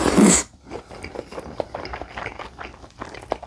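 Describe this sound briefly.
Close-up sounds of a man eating jjajang noodles: loud slurps of noodles between stretches of wet chewing and crunchy bites, with short quiet pauses.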